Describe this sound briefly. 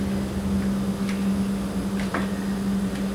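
Soft, irregular taps and faint clicks as a bare, paint-covered foot dabs onto stiff paper laid over plastic sheeting, under a steady low hum.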